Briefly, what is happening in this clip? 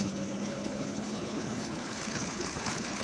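MAN 18.240 Enviro 300 single-deck bus heard from inside while under way.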